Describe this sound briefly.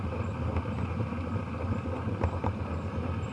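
Model train running steadily along the layout track, a continuous rolling rumble picked up from inside the moving train by an action camera in a waterproof case, which muffles it.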